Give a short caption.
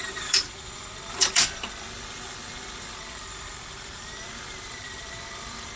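Front-panel buttons of a Philips N1700-type video cassette recorder pressed.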